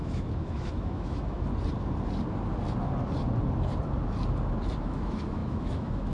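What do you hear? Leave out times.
Busy outdoor walkway ambience: indistinct chatter of passers-by over a low rumble.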